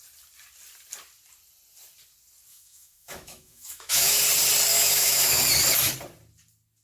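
Cordless drill running steadily for about two seconds, starting about four seconds in, after a brief short spin a second earlier; otherwise only faint handling sounds.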